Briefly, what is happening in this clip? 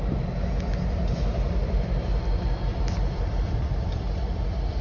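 EMD GP38-2 diesel locomotive running light, its engine a steady low rumble.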